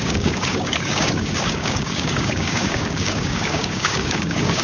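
Steady wind noise on the microphone, with water lapping against the hull of a sit-on fishing kayak.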